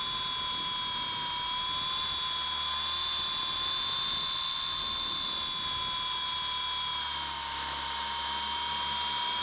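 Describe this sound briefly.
WLToys V912 RC helicopter's electric motor and rotor running in flight, heard from a camera mounted on the helicopter.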